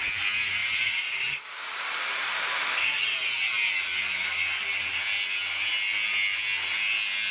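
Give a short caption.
Makita GA6020 angle grinder with an abrasive cut-off disc cutting through a rusty steel bar.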